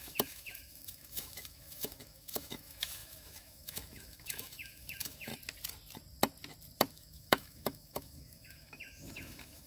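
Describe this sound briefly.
Cleaver chopping green onions on a thick wooden chopping board.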